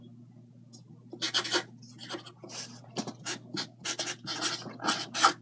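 Handwriting on paper: a run of short, irregular scratchy strokes starting about a second in, over a steady low hum.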